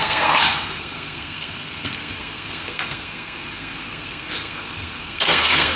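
Metal baking trays of cookie dough being handled and put into the oven: a noisy clatter right at the start and again about five seconds in, with a few light knocks between.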